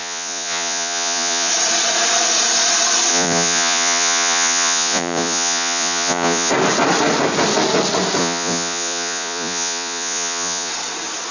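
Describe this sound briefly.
BR Standard Class 7 'Britannia' Pacific steam locomotive starting its train away from a station. A steady hiss of steam from around its cylinders runs throughout.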